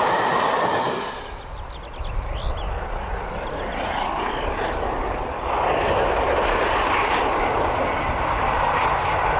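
A steam train running: loud at first, then an abrupt cut about one and a half seconds in to a quieter, windy rumble of the train that swells louder about five and a half seconds in.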